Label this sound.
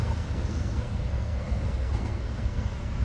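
traffic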